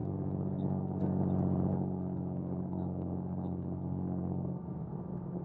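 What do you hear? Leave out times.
A 1979 Datsun 280ZX's L28 inline-six, on triple Weber carburettors and an HKS Hi-Power exhaust behind a 6-2-1 header, running while the car drives along at a steady pace.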